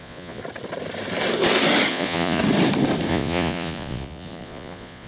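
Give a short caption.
Skis and a snowboard sliding over hard, tracked piste snow.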